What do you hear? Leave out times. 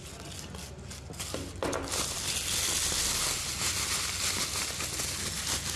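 Bubble wrap crinkling and rustling as it is handled and pulled away from a small plastic part.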